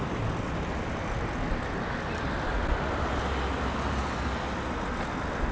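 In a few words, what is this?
traffic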